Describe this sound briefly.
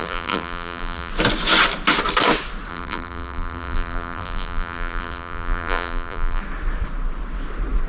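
Scattered metallic clicks and scrapes of a hand tool tightening the mounting bolts of a solar street light's bracket.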